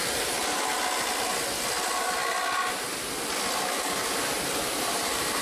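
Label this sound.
CNC router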